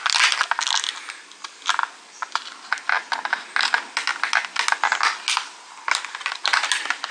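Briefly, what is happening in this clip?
Clear plastic blister packaging and its card backing being handled: irregular crinkling and clicking in bursts, with short quieter pauses.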